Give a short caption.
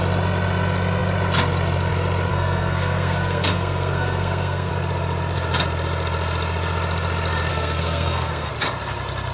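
Fiat 480 tractor's three-cylinder diesel engine running steadily as it pulls a seed drill, growing fainter as it moves away.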